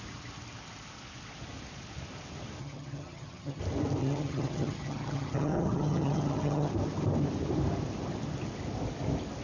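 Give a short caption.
Heavy rain falling steadily on grass and a paved road.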